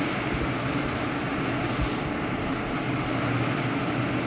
Former coal mine wind farms and hunting blind
former open-pit coal mine, wind farm, turbine, new fields, barley, hunting blind, Background Listening Post, landscaping
Germany